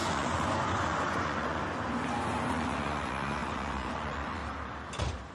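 Street traffic ambience: the steady noise of passing cars, fading out slowly, with one short sharp knock about five seconds in.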